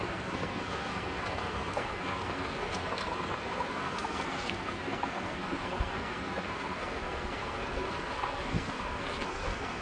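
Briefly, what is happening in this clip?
A creek flowing steadily, an even rushing water noise.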